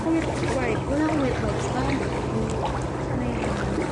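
Women's voices talking casually, over a steady low rumble.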